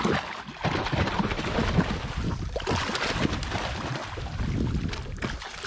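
A hooked dogtooth tuna thrashing and splashing at the surface against the side of the boat, a continuous rush of splashing water with many sharp slaps, mixed with wind on the microphone.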